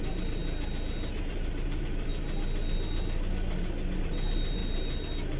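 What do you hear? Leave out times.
Eicher bus diesel engine running steadily, heard from the cab beside the engine cover.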